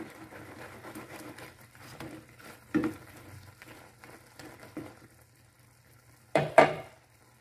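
Shrimp in a garlic-margarine sauce sizzling and bubbling in a wok while a spatula stirs and scrapes the pan, with many small clicks and a few louder knocks. Two loud clatters come near the end, then the sound cuts off.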